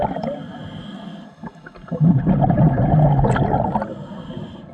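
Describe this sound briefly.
A scuba diver breathing through a regulator.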